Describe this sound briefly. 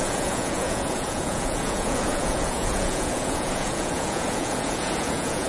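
Blizzard wind blowing steadily.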